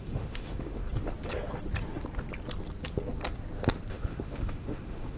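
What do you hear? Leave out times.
Two people eating rice and egg curry with their hands: close-up chewing and mouth smacks with many small clicks throughout.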